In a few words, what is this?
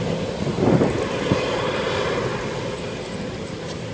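engine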